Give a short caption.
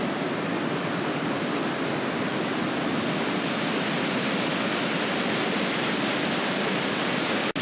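Steady rushing whitewater of the Niagara River rapids, an even noise with no breaks.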